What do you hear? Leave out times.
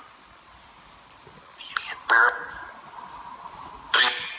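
Short, broken voice-like fragments from a ghost-box (spirit box) app playing through a phone, about four brief bursts separated by low hiss. The investigators take them for spirit words, captioned as "burn" and "bad or bed".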